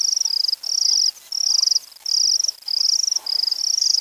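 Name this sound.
insect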